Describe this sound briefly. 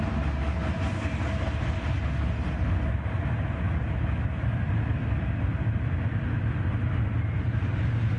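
Florida East Coast Railway diesel freight train approaching.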